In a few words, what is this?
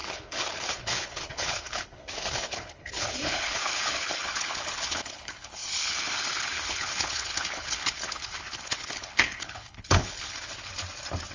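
aluminium foil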